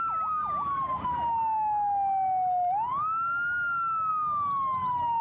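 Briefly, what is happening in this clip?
Fire engine sirens.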